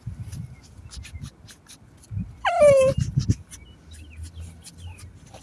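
Small dog gives one short whine that falls in pitch, about two and a half seconds in, over faint rustling and light clicks.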